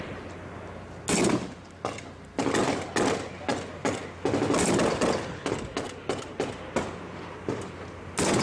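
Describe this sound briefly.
Small-arms gunfire in a firefight: irregular single shots and quick runs of shots, a few very loud and close, others fainter and farther off.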